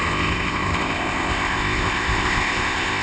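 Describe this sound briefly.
Go-kart engine heard from onboard at racing speed, its pitch climbing and falling through the corners.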